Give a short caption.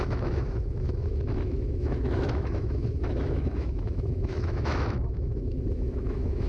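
Heavy wind buffeting the microphone, a loud steady low rumble, broken by frequent short knocks and rattles.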